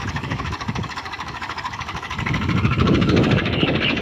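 Swaraj tractor's diesel engine running as it drives a rotavator through wet paddy-field mud, getting louder about halfway through.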